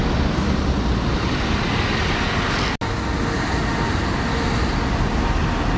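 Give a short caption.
Several buses running and pulling past a busy bus station, mixed with steady road-traffic noise.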